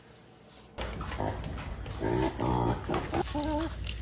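Pot-bellied pig grunting and eating noisily from a feeding tray, starting about a second in, with a run of louder grunts in the middle and a short wavering call near the end.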